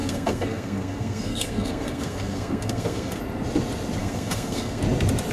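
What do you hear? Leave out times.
JR West 221 series electric train running, heard from inside the leading car: a steady rumble of wheels and motors with sharp clicks over the rail joints and points.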